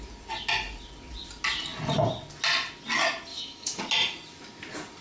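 Dishes and cutlery clinking at a meal: about eight light, irregular knocks of utensils and crockery, each with a short ring.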